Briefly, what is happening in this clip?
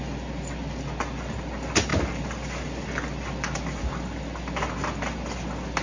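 Scattered knocks, taps and scrapes of a large cardboard shipping box being handled and opened.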